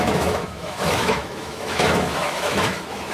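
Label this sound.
metal sheet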